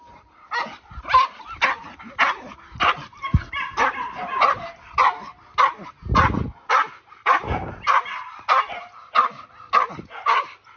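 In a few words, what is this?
dog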